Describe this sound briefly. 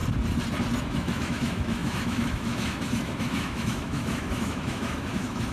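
Freight train of open-top gondola wagons rolling past on the rails, a steady rumble of wheels on track.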